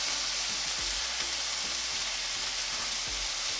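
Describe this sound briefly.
Canned sardines in tomato sauce sizzling in a hot frying pan with sautéed onions and garlic, as they are spooned in from the can.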